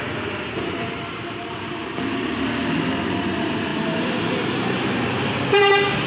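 Intercity bus engine running steadily. A short horn toot sounds about five and a half seconds in.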